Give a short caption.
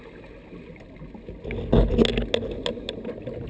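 Scuba divers' regulators breathing underwater.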